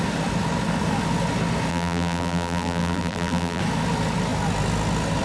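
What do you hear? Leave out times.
JCB 3DX backhoe loader's diesel engine running steadily while the backhoe arm works, with a few faint knocks.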